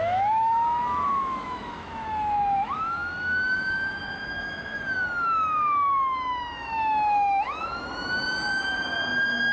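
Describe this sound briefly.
Fire engine sirens wailing as the trucks pass one after another.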